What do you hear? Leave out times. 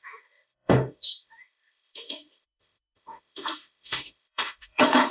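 Scattered short clicks and knocks picked up by a video-call microphone, about eight at uneven intervals with silence between.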